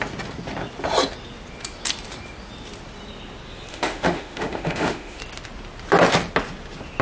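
Small parts of a methanol injection kit being handled and set down: scattered clicks, knocks and light clatter, the loudest clatter near the end.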